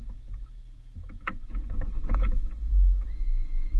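Bow-mounted trolling motor being raised and stowed: several sharp knocks and clanks of its shaft and mount, over a low rumble that grows louder. A thin steady whine sets in near the end.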